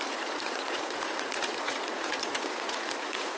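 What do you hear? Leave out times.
A steady crackling hiss with many scattered sharp clicks throughout, with no low end.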